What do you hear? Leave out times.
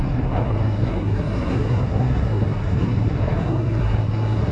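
Motorboat running fast through choppy water: a steady low engine drone under heavy wind noise on the microphone and the rush and splash of spray off the hull.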